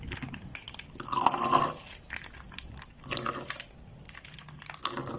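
Sour cream being squeezed out of a soft plastic pouch into a cup: wet squelches and crinkling of the packet, with a few light clicks.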